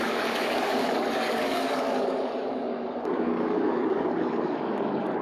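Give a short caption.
A pack of NASCAR Camping World Truck Series trucks racing past, their V8 engines running hard, with the engine pitch rising and falling as trucks go by.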